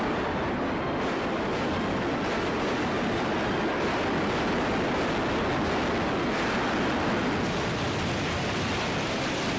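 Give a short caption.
Steady, loud roar of a massed artillery and rocket-launcher barrage, the firing running together into one continuous rumble with no separate shots standing out.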